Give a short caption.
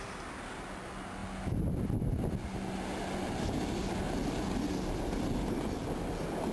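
Northstar commuter train's bilevel passenger coaches rolling past on yard tracks, the wheels clattering over the rails.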